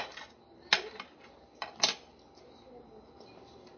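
Metal spoons and forks clinking against ceramic dinner plates during a meal: about four sharp clinks in the first two seconds, then quieter.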